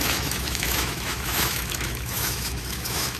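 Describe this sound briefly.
Clear plastic packaging bag crinkling and rustling in irregular bursts as hands handle it and slide a dust-bagged handbag out of it.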